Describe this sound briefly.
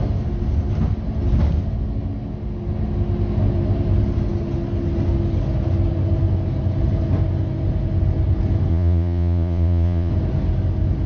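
Scania K310UA articulated bus heard from inside the cabin while under way: a steady low diesel drone with a faint whine over it, and a few short body rattles.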